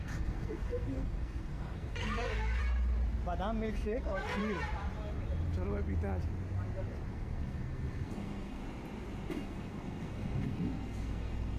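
Street traffic: vehicle horns honking a couple of times in the first half, over a low, steady rumble of passing vehicles.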